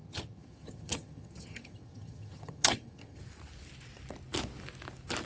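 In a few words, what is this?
plastic bag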